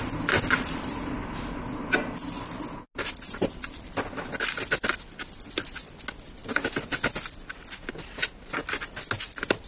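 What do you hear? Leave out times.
Handling noise of cotton macramé cord being pulled and knotted by hand on a board: light rustling with many small scattered clicks and taps.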